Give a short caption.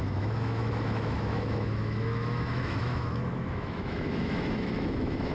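Ski-Doo snowmobile engine running under way.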